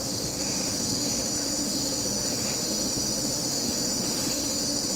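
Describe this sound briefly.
LG Inverter V ductless mini-split outdoor unit running steadily in cooling mode, its condenser fan and compressor giving a low, even hum.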